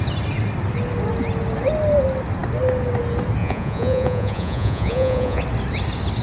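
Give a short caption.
Birdsong: a low five-note call.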